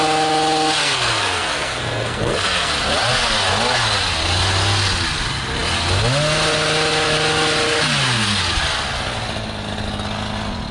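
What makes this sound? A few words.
hedge trimmer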